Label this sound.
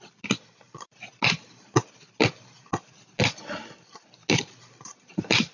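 trading cards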